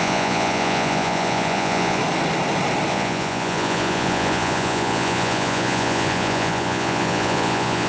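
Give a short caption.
Airliner jet engines running at taxi power, a steady loud rush.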